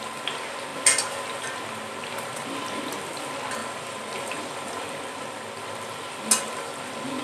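Flour-coated green beans sizzling steadily as they deep-fry in a pan of hot oil. Two sharp clicks stand out, one about a second in and a louder one near the end.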